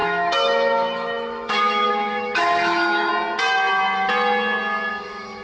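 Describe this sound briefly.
A concerto of five rope-rung church bells on swinging wheels (largest bell E-flat, cast 1890–1950 by Barigozzi, Ottolina and De Poli) ringing a solemn festive peal: a dense run of overlapping strikes.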